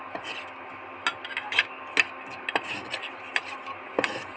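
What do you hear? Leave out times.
Steel spoon stirring rice flour in a small stainless-steel pot, with irregular clinks of the spoon against the pot's side. The flour is being worked through with ghee as it toasts.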